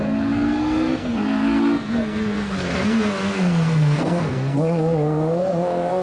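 VW Golf Mk2 rally car passing at speed, its engine revving hard. The engine note falls as it goes by, then climbs again as it accelerates away through the gears.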